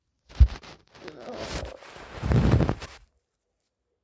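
Handling noise: fabric rubbing and scraping against the phone's microphone, starting with a bump about half a second in and stopping suddenly a little after three seconds.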